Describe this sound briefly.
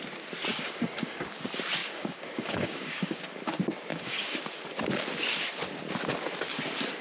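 Hiking footsteps on loose rock and gravel: irregular crunches, scuffs and sharp clicks of feet on stony ground.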